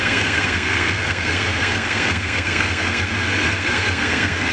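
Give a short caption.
Helicopter in flight.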